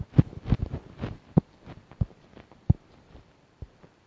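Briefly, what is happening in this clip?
Fingertip taps and knocks on a phone's touchscreen.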